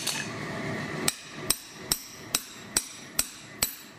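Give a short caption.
A blacksmith's hand hammer striking hot steel on an anvil, in quick runs of blows with pauses between. Some of the blows drive a punch through the piece over a bolster plate. A steady hum runs underneath.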